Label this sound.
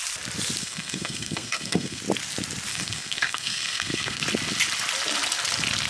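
frying food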